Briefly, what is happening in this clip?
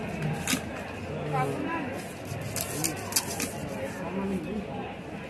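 Cleaver chopping a wallago catfish into steaks on a wooden block: irregular sharp knocks and cuts, with indistinct voices in the background.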